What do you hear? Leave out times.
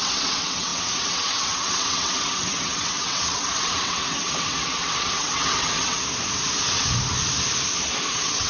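Compressed-air paint spray gun hissing steadily as it atomises paint onto a pickup truck's body panels.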